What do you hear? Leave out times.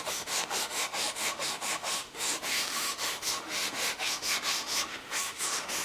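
Strip of 240-grit sanding belt drawn quickly back and forth around a brake master cylinder piston clamped in a vise, polishing its running surfaces.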